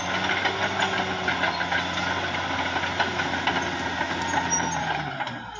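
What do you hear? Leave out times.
Caterpillar D6R XL bulldozer's diesel engine working under load, its pitch rising and falling.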